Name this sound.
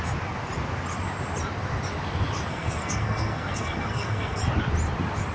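animal call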